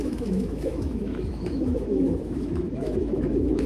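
Many domestic Titan pigeons cooing at once, their low coos overlapping into a continuous chorus.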